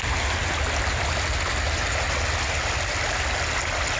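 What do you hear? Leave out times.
Low, steady rumble of a Kansas City Southern train slowly fading away after its last car has passed, over the rush of a shallow creek.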